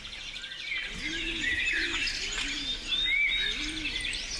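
Several birds chirping and trilling, with a low arched call repeating underneath about every second.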